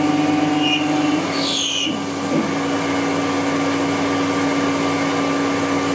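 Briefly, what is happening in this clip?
Denford Novaturn CNC lathe running a short G-code program: a steady whine from the spindle and drives over a hum.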